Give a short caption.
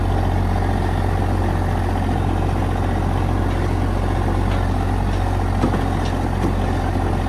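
Massey Ferguson GC1710 compact tractor's three-cylinder diesel engine running steadily at an even speed, with a few brief knocks.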